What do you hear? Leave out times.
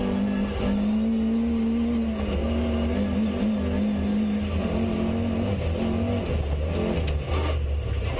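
Rally car engine at speed, heard from inside the cockpit, its revs climbing and dropping again and again.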